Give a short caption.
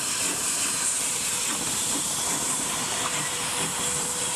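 Steam locomotive NM25 hauling a passenger train.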